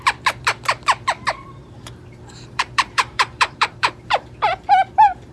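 Moluccan cockatoo chattering in two quick runs of short, falling chirps, about five a second. It ends with a few longer, wavering, voice-like calls.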